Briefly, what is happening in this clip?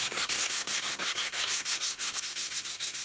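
Sandpaper rubbed rapidly back and forth over an old wooden tool handle, the dry scratching of hand sanding.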